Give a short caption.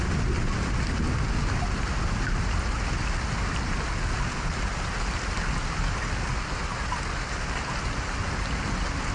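Steady rain-like hiss.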